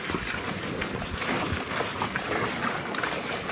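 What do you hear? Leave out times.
Cattle crowded nose to nose at a rock, licking and jostling: many small irregular clicks, scrapes and shuffles over a steady background hiss.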